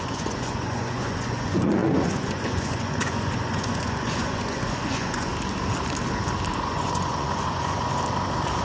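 Steady outdoor background noise with a faint high hum, broken about two seconds in by a short, loud rush of noise lasting about half a second.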